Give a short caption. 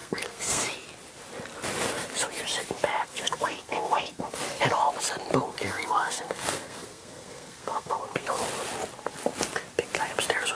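A man whispering in a low, hushed voice, on and off.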